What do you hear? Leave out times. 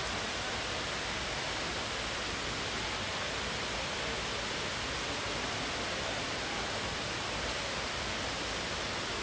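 Man-made waterfall: water cascading down a tall wall into the pool below, a steady, even rush that never changes.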